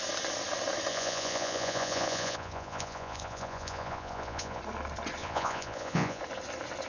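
Water bubbling and steaming in a clay pot under a steel lid over a wood fire, steaming the fish wrapped in gourd leaves. There are scattered light ticks, and a single loud knock comes near the end as the steel lid is handled.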